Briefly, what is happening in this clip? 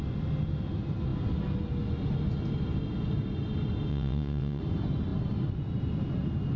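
Boeing 777 engines and rushing air heard from inside the cabin while landing and rolling down the runway: a steady, heavy rumble with a thin engine whine.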